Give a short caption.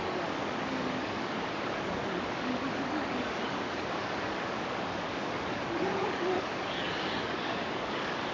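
Steady rushing of flowing water, like a nearby stream.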